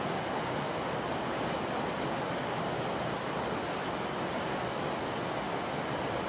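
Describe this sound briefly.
Fast-flowing stream water rushing steadily over rocks: a loud, even rush with no breaks.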